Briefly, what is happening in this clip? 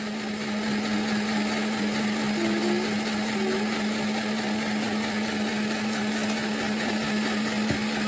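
Wansa countertop blender running steadily, its motor humming as it blends a cream mixture.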